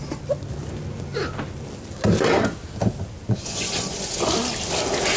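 A knock about two seconds in, then a kitchen tap running steadily into a stainless steel sink as hands are rinsed under it, starting a little past halfway and cutting off at the end.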